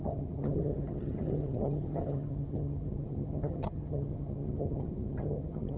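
Wind buffeting the microphone: a steady low rumble, with a few faint ticks over it.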